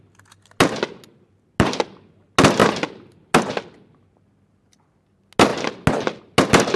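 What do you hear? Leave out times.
Rifle fire.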